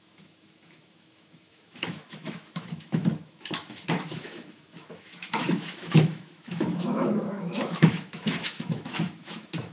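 Beagle puppy yipping and whining in a rapid string of short calls while it plays at the cat, starting about one and a half seconds in.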